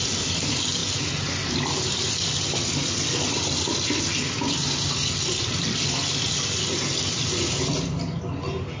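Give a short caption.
Bathroom sink tap running while someone rinses their face over the basin, with small splashes in the stream.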